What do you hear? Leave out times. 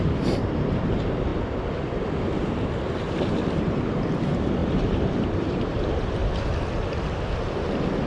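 Wind buffeting the microphone over small waves washing against jetty rocks: a steady rushing noise.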